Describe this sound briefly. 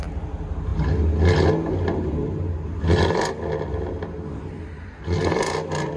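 1997 Chevy 1500's 5.7-litre V8 running through a true dual exhaust with a Flowmaster Super 10 muffler, with a steady deep rumble at idle.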